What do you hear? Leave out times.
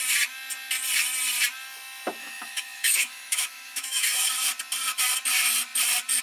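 A small handheld electric rotary grinder, Dremel-type, whining steadily while its bit grinds corrosion off an antenna trap's coil wire. Spells of harsh scraping contact alternate with brief stretches where it just spins.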